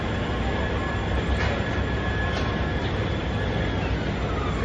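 Crane engine running steadily while the hook holds a slung load of stacked form frames, with a thin steady whine above the engine and a faint whine falling in pitch near the end.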